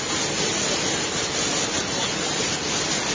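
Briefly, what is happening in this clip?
Waterfall in full spate, its swollen, muddy flow pouring down a rock face and crashing into the pool below in a steady, unbroken rush.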